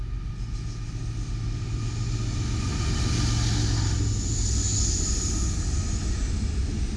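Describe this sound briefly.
Double-stack intermodal freight train passing close below.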